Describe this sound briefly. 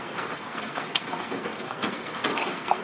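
Steady rain with irregular drips ticking, while a man takes a long drink of makgeolli from a bowl, swallowing.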